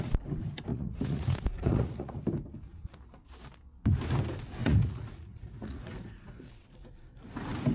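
Footsteps crunching and brushing through dry undergrowth and brambles, with irregular snaps and thuds. The sharpest comes about halfway through.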